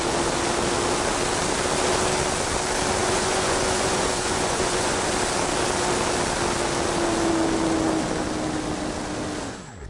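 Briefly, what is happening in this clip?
The brushless electric motor and propeller of an RC hotliner glider, heard from a camera on board, run at full power in a steady whine with heavy airflow rush. The whine rises slightly during the climb.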